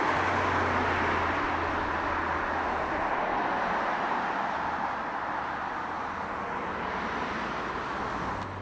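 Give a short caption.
Steady road and tyre noise from passing traffic.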